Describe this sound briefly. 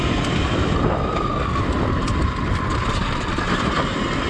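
Sur-Ron X electric dirt bike ridden along a rocky dirt singletrack: steady noise of the knobby tyres and suspension working over dirt and small rocks, with wind buffeting the microphone.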